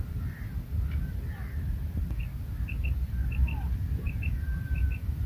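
Quail calling: short high chirps in twos and threes, repeated every half second or so. Other birds call faintly, over a low rumble.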